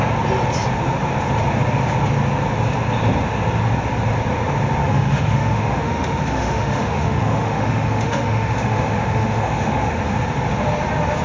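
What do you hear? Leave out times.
Passenger train running at speed, heard from inside the carriage: a steady low rumble of wheels on rails with a faint steady whine above it, and a few light clicks now and then.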